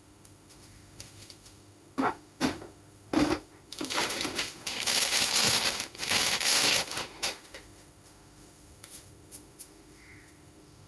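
A few hard plastic knocks as toy belt parts are handled in their box, the loudest a sharp clack about three seconds in. Then a clear plastic packaging bag crinkles for about three and a half seconds, followed by a few faint clicks.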